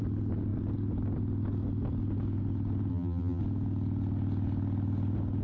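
Harley-Davidson V-twin engine running steadily at cruising speed, heard from the rider's position on the moving motorcycle.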